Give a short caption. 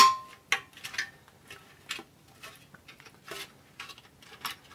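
Plastic dish and feed-horn parts of a Ubiquiti LiteBeam AC Gen 2 being handled.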